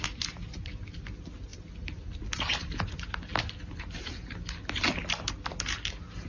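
Kittens suckling at a hand-held milk bottle: irregular short clicks and smacks over a steady low hum.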